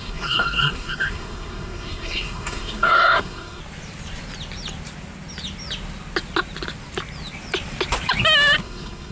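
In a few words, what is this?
animal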